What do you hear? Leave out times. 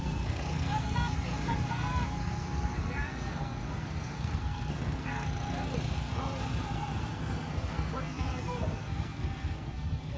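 Small go-kart engines running as several karts drive round the track, a steady engine drone, with voices calling out in the background.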